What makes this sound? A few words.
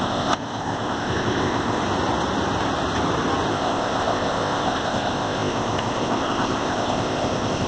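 waterfall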